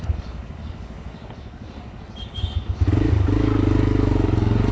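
TVS Raider single-cylinder motorcycle engine idling with a low, even pulse, then about three seconds in rising suddenly to a louder, steady running note that holds.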